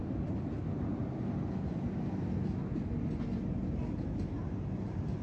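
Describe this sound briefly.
Passenger train coaches running past at speed, a steady rumble of wheels on rails with scattered clicks and knocks as the wheels cross rail joints.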